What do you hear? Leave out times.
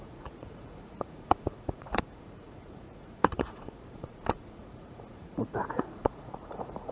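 Handling noise close to the microphone.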